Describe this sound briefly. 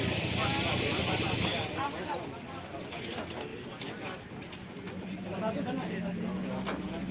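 Off-road buggy's engine running steadily.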